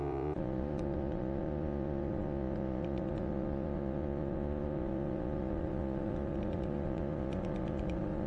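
Maddog 50cc scooter's GY6 139QMB single-cylinder four-stroke engine, built up to 90cc, at full throttle. Its revs climb and level off about half a second in, then hold steady at high rpm while the automatic transmission carries the scooter up to its top speed of about 47 mph on the stock CDI. Wind rushes underneath.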